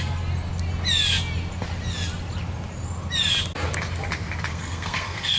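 A bird calling repeatedly outdoors: short, high calls that fall in pitch, about one every one to two seconds.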